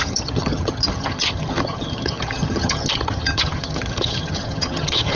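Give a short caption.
Close mouth sounds of biting and chewing fried chicken: irregular wet clicks and small crunches.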